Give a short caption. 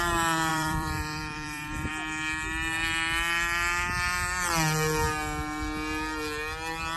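Radio-controlled model aerobatic airplane's engine and propeller droning in flight, its pitch rising and falling several times as the throttle changes and the plane passes.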